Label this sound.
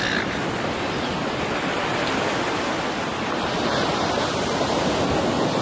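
ocean waves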